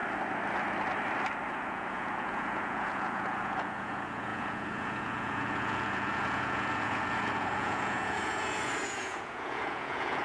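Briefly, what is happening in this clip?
InterCity 125 High Speed Train approaching and passing at speed.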